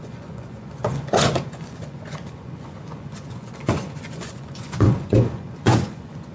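Sparse handling sounds of a cardboard trading-card box being opened and its foil packs taken out: a few short rustles and scrapes, the loudest about one and a half seconds in, with several more between four and six seconds.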